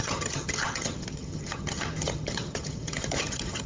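A tarot deck being shuffled and handled: a run of light card clicks, closely spaced in the first second, then sparser, with one more click near the end.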